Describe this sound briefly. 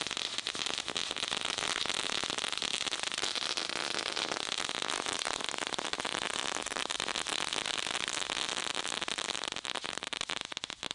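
Knetterkogels, small Category F1 crackling-ball fireworks, crackling.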